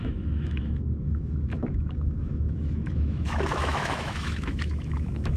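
A hooked fluke thrashing at the surface beside the kayak, a loud splash of water lasting about a second, starting about three seconds in. Under it runs a steady low rumble with a few small knocks.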